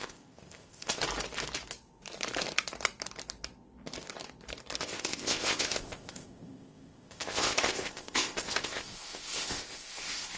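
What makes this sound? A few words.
plastic packaging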